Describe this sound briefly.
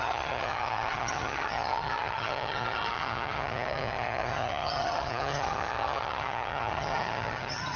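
Gym crowd voices and a basketball bouncing on the court.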